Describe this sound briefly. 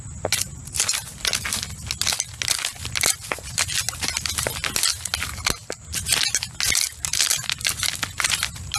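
A metal hand digging tool scraping and clicking against stones and gravel in a stony railbed, with dry leaves crackling.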